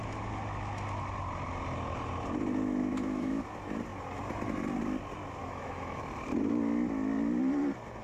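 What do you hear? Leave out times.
Dirt bike engine under way.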